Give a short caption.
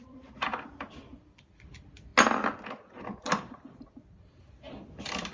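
Compressed air let out of a home-made air tank, a recycled water-filter housing, in short hissing bursts through its tap and coiled hose.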